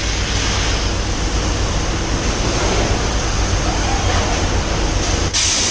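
Robotic palletizing line for 5-litre water bottles running: a steady low machinery hum with the robot and conveyors at work, and a sharp hiss that starts at the beginning, fades over a second or so, and comes back about five and a half seconds in.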